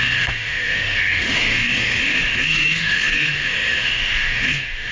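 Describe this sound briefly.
KTM 125 two-stroke dirt bike engine revving up and dropping back again and again as the throttle is worked on the trail.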